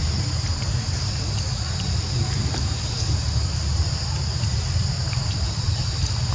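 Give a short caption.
Steady high-pitched chorus of insects, unbroken throughout, over a low steady rumble.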